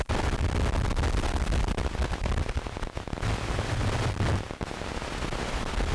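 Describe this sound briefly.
Loud, harsh, distorted noise with a heavy low rumble that swells and fades, broken by brief dropouts.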